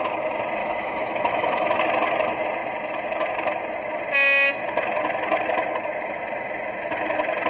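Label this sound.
model locomotive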